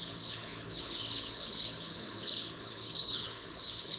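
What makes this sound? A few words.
birds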